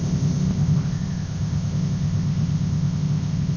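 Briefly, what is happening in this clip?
An engine running steadily, a low hum that holds one pitch.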